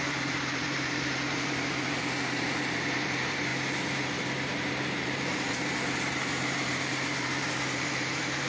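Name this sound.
band saw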